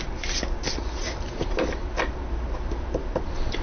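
A deck of oracle cards being shuffled by hand: scattered soft clicks and slaps of cards against each other, with two louder slaps about two seconds in.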